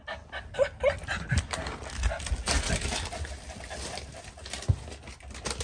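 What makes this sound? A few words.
dog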